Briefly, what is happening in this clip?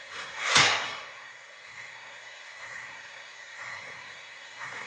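FANUC Robodrill T21iD vertical machining centre running.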